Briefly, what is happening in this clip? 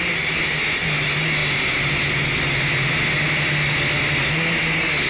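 Syma X5C quadcopter's four brushed motors and propellers, a loud steady whine whose pitch wavers up and down, heard through the drone's own onboard camera microphone.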